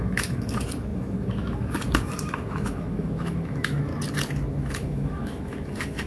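Irregular small clicks and scrapes of a precision screwdriver and hands working against the plastic shell and metal frame of a 2.5-inch hard drive, prying it out of a glued external-drive casing, with a low steady hum underneath.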